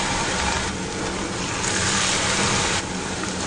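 Hot oil sizzling steadily around grated-potato and cornflour rosti patties shallow-frying in a pan.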